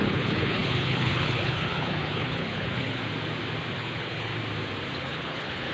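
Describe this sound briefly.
Steady noise of passing road traffic.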